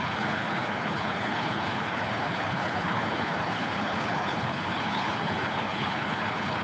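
Steady outdoor background noise, a continuous even rush with no distinct events, and a few faint high chirps now and then.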